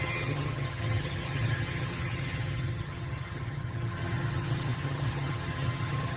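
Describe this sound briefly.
Diesel locomotive horn on a Meridian & Bigbee GP40-3 sounding the grade-crossing signal: long, long, short, long.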